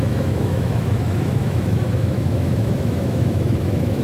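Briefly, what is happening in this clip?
Motorcycle and scooter engines running in a slow, jammed traffic queue: a steady low hum.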